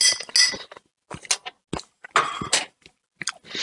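Sharp clinks of crockery and cutlery, loudest in the first half-second, then a few lighter taps and a short scrape, as thickener is tipped off a plate into a pot of goulash.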